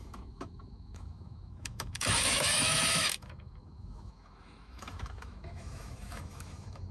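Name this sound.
power driver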